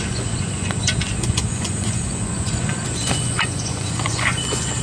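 A few light clicks of a metal spoon against an aluminium tray as grape leaves are stuffed and folded by hand, with one sharp clink about three and a half seconds in.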